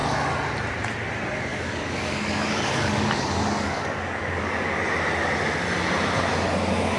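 Steady outdoor traffic noise, with a low engine hum from vehicles running or passing on the street. There is one short sharp tick about halfway through.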